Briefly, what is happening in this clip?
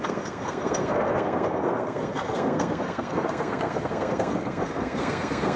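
Narrow-gauge steam train running past, its carriages rattling along the track with a steady rumble and scattered clicks.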